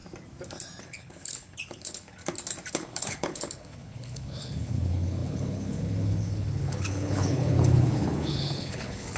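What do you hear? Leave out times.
Irregular metallic clicks and clinks of a socket wrench loosening the cylinder head bolts on a small lawnmower engine.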